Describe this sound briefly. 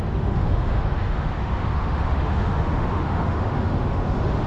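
Car driving: a steady low rumble of engine and road noise.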